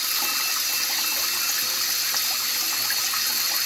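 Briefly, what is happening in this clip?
Tap running steadily into a stainless steel sink partly filled with water: a continuous, even splashing rush.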